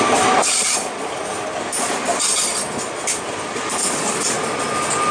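Electric multiple unit (Koleje Śląskie 22WEd Elf) passing close alongside the platform: the rolling noise of its wheels on the rails, with a steady high whine that drops away about half a second in and comes back near the end.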